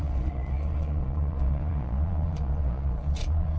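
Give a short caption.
Steady low rumble with a faint hum, broken by a few light clicks or taps.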